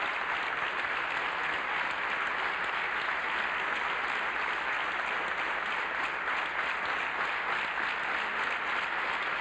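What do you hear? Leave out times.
A large audience applauding steadily and without a break, a dense wash of many hands clapping at once.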